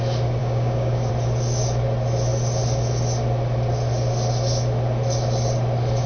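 A 7/8-inch near-wedge straight razor scraping through lather on a shaved scalp in about six short, faint strokes, over a steady low hum.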